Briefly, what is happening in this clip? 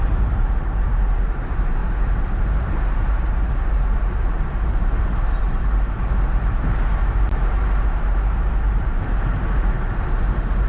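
Steady road and engine noise inside a moving car's cabin, a heavy low rumble.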